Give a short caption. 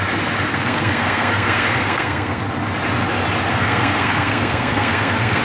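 Model electric train hauling double-deck coaches along the layout track: a steady whir of the locomotive's motor and running noise of wheels on the rails.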